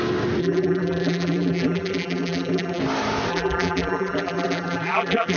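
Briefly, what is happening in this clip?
A pack of dirt-track stock cars racing at full throttle, their engines revving, rising and falling in pitch as the field runs through the turns and down the straights.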